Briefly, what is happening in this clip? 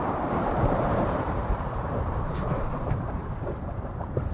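Steady outdoor rushing noise with wind buffeting the microphone, starting right after a brief cut to silence, with a few faint ticks.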